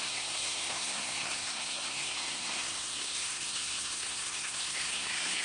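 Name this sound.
frying fish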